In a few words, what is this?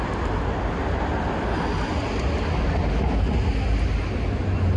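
traffic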